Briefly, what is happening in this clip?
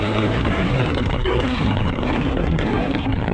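Motocross bike engine running hard, heard from a camera on the bike, its pitch rising and falling over and over as the rider works the throttle and gears.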